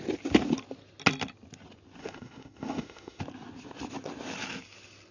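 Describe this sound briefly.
Dry, stony soil crumbling and clods pattering as a sapling's root ball is worked loose by hand.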